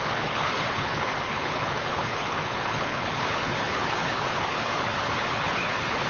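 Steady hiss of rain falling, with some wind, with no distinct events.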